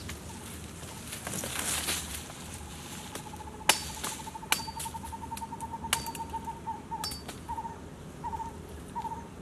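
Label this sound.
cassava stems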